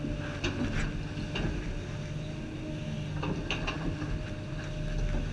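Komatsu 350 excavator's diesel engine running steadily under a hydraulic load, heard from inside the cab with a constant whine over it. Several short knocks and clanks come through as the boom and bucket work.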